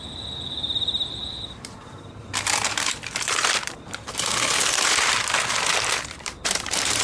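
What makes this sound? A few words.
plastic bag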